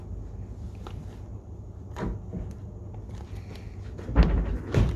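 Handling noise: a small clear plastic stencil case clicking in the hands, then two louder knocks about four and five seconds in as a hand goes into the cardboard shipping box.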